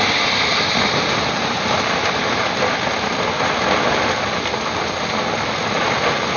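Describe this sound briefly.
Heavy rain pouring steadily onto a paved parking lot, a dense even hiss.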